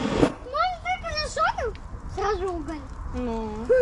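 A portable butane gas torch hissing as it lights firewood in a kettle grill, cut off abruptly about half a second in. After that comes a high-pitched voice with short, rising and falling phrases.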